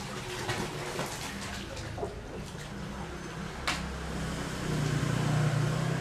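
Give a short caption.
Water splashing and sloshing in a small inflatable paddling pool as a child swims and thrashes in it.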